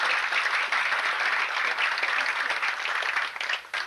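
Audience applauding. The clapping thins out into scattered single claps after about three seconds and dies away near the end.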